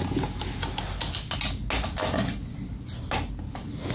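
Irregular sharp clicks and light knocks, about a dozen, the loudest about two seconds in, from hands and tools handling a submersible pump's metal casing and fittings.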